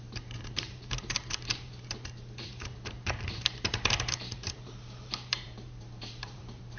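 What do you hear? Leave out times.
Hook pick raking and setting the pins of a Mauer MLS euro-profile lock cylinder.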